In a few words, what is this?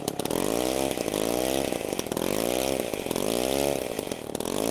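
chainsaw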